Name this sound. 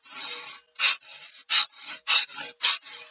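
hand saw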